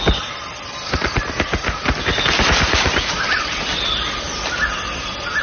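Soft crackling and rustling of dry twigs and plant matter in a hanging nest as a bird works on it, quickest at the very start and then in scattered clicks, with a few faint bird chirps.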